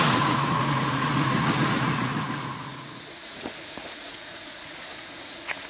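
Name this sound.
excavator engine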